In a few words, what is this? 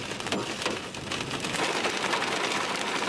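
hail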